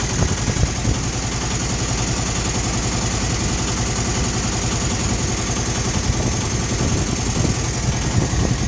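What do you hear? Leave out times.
Small river tour boat's engine running steadily under way, an even low drone with a steady hiss over it.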